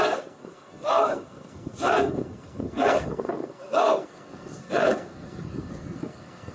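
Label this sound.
marching boots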